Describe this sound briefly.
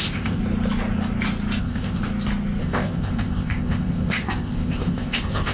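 Two people eating rice and chicken curry with their hands: soft wet squelches and clicks of fingers mixing rice on steel plates, with chewing and lip smacks, over a steady low hum.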